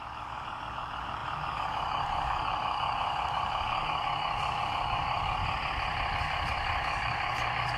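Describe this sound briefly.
Servonaut SM3 sound module in an RC Mercedes-Benz Unimog 406 crawler playing a simulated diesel engine through its small speaker, revving up and down with the throttle.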